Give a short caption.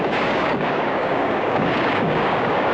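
Artillery barrage.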